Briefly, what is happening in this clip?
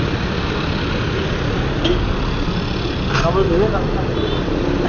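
Busy street traffic, mostly motorcycles running and passing close by, with people's voices in the background.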